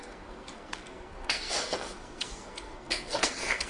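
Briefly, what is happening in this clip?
Close-up eating sounds of two people eating snail and pork curry with their hands: scattered wet mouth clicks and smacks of chewing and sucking.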